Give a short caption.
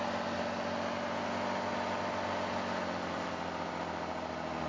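Competition trial truck's diesel engine working hard at high revs while the truck climbs and tips over a steep bank, belching black smoke.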